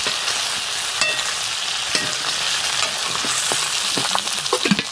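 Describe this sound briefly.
Pork pieces sizzling steadily as they fry in a steel wok, stirred with a metal ladle.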